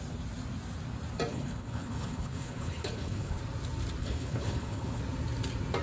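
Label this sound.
griddle cooking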